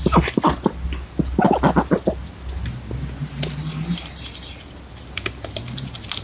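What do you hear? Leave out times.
Pekin ducks feeding, their bills pecking and snapping at feed on gravelly ground: faint scattered clicks.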